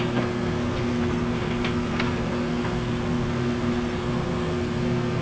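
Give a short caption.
Window air conditioner running with a steady hum and whir.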